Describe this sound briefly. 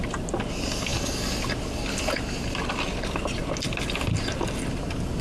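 Salad being eaten: bites and chewing of lettuce with small crunches, and little clicks of forks against clear plastic salad bowls.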